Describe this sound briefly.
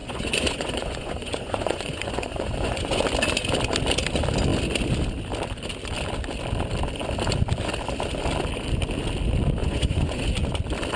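Mountain bike riding fast down a dirt singletrack: tyres rolling over dirt and roots, with frequent clicks and rattles from the bike over bumps and a low rumble of wind buffeting the microphone that swells and fades.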